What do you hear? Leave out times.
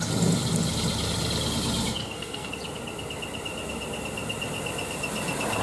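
Dekotora diesel truck with a split exhaust manifold (mani-wari) and dual mufflers running at low speed, its exhaust note swelling and fading several times as it pulls away and passes. A steady high insect buzz runs underneath for much of the time.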